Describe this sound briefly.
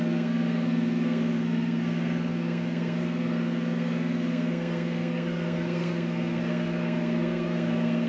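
Carburetted Holden 308 V8, stroked to 355 cubic inches, running on an engine dynamometer and held at a steady 2,500 rpm or so. The note is even and does not change.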